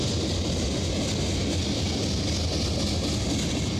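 Loaded freight cars of a manifest train rolling past close by: a steady, loud noise of steel wheels on rail.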